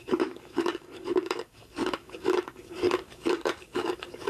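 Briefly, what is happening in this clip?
Someone chewing and crunching pieces of baked red clay close to the microphone.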